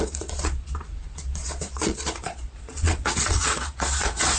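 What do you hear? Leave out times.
Paper rustling and rubbing in irregular bursts as white paper is folded and pressed by hand around a small cardboard box.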